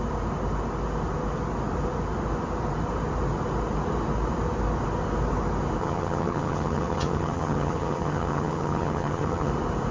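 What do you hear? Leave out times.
Steady cabin noise inside an Airbus A321 airliner during descent: its jet engines and the rushing airflow, with a steady hum running through it.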